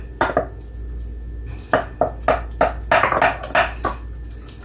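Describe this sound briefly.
Silicone basting brush dabbing yogurt marinade onto raw chicken in a stoneware baking dish, giving a series of short clicks and knocks against the dish.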